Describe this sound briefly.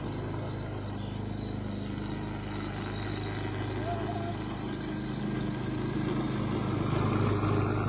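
Self-propelled walk-behind petrol lawn mower being pull-started after its primer bulb was pumped.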